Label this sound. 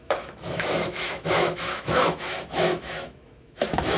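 hand saw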